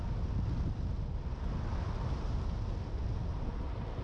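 Wind buffeting the microphone of a moving action camera: a steady low rumble, with a faint steady hum above it.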